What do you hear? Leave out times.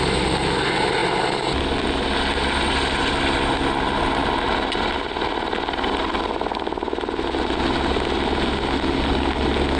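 Aérospatiale AS 350 Ecureuil single-turbine helicopter flying low with a bucket slung on a long line: continuous rotor and turbine sound.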